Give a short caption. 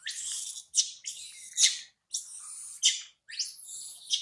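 Young macaque crying.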